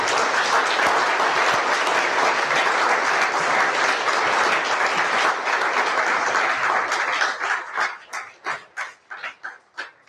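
Audience applauding: a dense, even round of clapping that thins into scattered single claps over the last few seconds before stopping.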